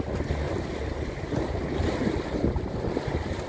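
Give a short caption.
Wind buffeting the microphone over lapping lake water, with a steady low hum underneath.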